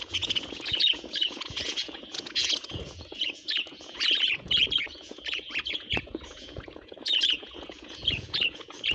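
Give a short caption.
A flock of budgerigars chattering: a busy, unbroken run of many short, high chirps overlapping one another.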